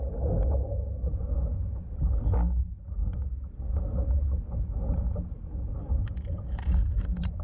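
Double-bladed kayak paddle dipping and splashing in creek water as a kayak is paddled, over a steady low rumble of water on the hull. Sharper splashes come about two and a half seconds in and several more near the end.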